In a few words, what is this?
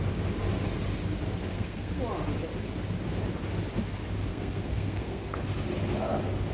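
background rumble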